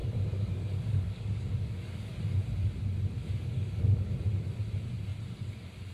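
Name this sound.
thunder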